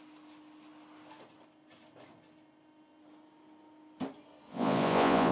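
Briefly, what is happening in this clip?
Concrete paving block machine running with a steady hum and light clatter.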